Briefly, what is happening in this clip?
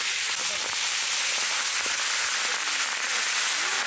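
Hot oil sizzling and crackling with many quick pops as two large carp deep-fry on a wide flat iron pan.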